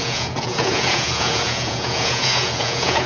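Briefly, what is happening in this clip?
Red plastic party cups slid and shuffled fast across a wooden tabletop.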